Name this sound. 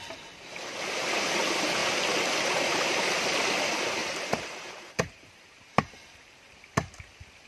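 water trickle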